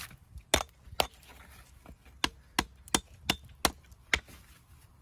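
Walling hammer striking a walling stone to dress it to shape: eight sharp blows, two about a second in, then after a short pause six more at about three a second.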